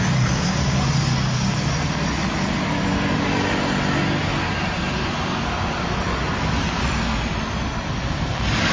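Boeing 737 jet airliner on final approach, its two turbofan engines running with a steady rush and low hum, and a faint whine falling in pitch. Near the end the rush grows suddenly louder as the jet touches down.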